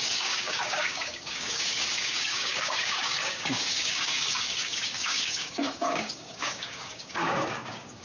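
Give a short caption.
Water poured from a plastic bowl over a baby monkey and splashing onto the wet floor, in several pours, with sharp splashes in between.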